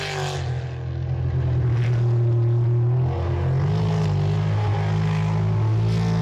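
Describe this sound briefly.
Jet sprint boat's engine running at high revs, very loud.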